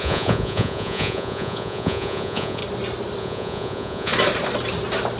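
Soft handling noises at a kitchen sink: a few small knocks and rustles, a cluster about half a second in and another near the end, over a steady faint hum.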